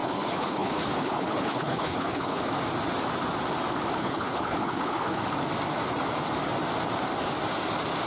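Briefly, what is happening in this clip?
Steady drone of fishing boat engines running under the continuous wash of breaking surf.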